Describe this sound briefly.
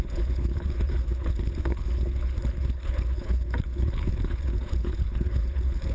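A motor vehicle's engine running steadily as it travels over a grass track, with heavy low wind rumble on the microphone.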